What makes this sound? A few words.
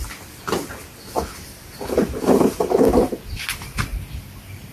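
cat claws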